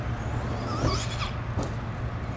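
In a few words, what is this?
RC car motor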